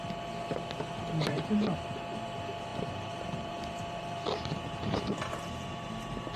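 Desktop 3D printer running: a steady electrical hum of several held tones from its extruder cooling fan and motors, with a few scattered clicks and knocks.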